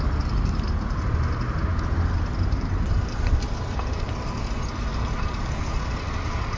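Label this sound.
wind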